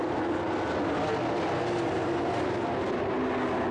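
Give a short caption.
Engines of several dirt-track race trucks running together around the oval, a steady, loud engine drone.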